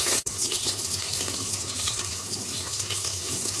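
Sliced onions and green chillies sizzling in hot oil, a steady crackling hiss, broken once by a brief dropout about half a second in.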